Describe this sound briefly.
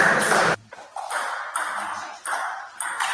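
Table tennis rally.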